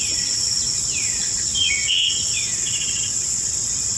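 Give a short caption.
Spring nature ambience: a steady high insect trill with many birds chirping over it in quick downward-sweeping calls, a few of them louder and closer.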